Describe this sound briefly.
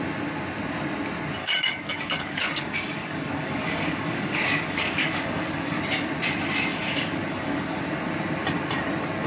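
Kitchen clatter.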